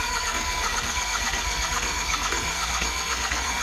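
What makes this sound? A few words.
diesel engine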